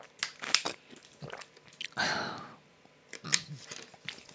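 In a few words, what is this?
clicks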